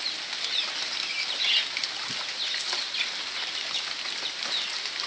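Steady rain falling, an even patter of many small drops on leaves and bare ground.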